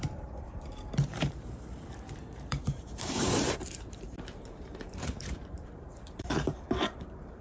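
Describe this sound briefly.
A metal spoon and a metal scoop worked in a glass mixing bowl of batter and flour: scattered clinks and scrapes.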